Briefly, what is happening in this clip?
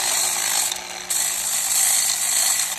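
Angle grinder with a zirconia flap disc grinding the hard white zinc hydroxide and mineral crust off a boat's sacrificial zinc anode. It makes a steady, high-pitched abrasive hiss over the motor's hum and eases off briefly a few times.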